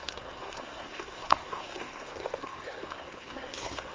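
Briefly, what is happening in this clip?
A shallow stream trickling steadily over rocks, broken several times by brief bursts of rattling and clicking from handling a mussel shell full of loose pearls.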